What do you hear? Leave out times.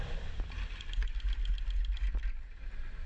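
Chairlift machinery running as the chair carries the rider out of the loading station.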